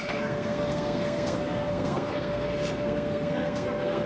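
Air hockey table's blower running with a steady hum while the plastic puck clacks sharply against the mallets and rails several times, over background chatter.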